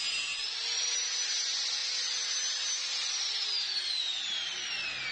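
Electric angle grinder cutting through a metal pipe: a high whine over a rasping, noisy cutting sound. The pitch rises slightly as the disc comes free of the cut, then falls in a long, steady glide from a little past halfway as the grinder is switched off and spins down.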